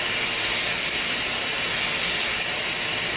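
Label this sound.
dental suction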